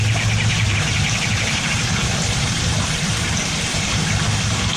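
Outdoor background of a steady low hum under a soft hiss, with a rapid, regular high trill for about the first two seconds.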